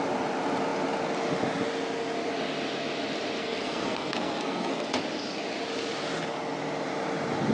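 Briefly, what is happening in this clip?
Condura 2 HP non-inverter window-type air conditioner running after its cleaning.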